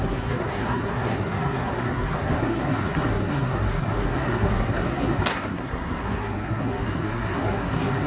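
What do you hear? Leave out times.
Steady low engine rumble with a constant hum, and a few short clicks.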